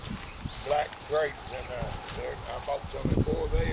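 Border collie puppies giving a series of short whines and yips, about two or three a second, over rustling and low thumps as they scramble at the owner's feet.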